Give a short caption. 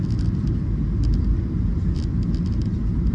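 Steady low rumble of a Boeing 737's engines and airflow heard inside the passenger cabin in flight.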